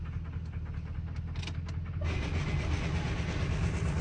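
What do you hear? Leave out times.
A Ford car heard from inside the cabin while reversing.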